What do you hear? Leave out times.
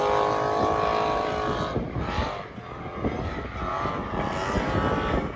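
A car doing a burnout: its engine is revved hard again and again, the pitch rising and falling, while the rear tyres spin on the pavement.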